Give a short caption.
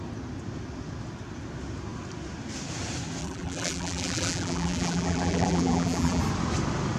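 Low engine rumble, like a motor vehicle approaching, growing steadily louder.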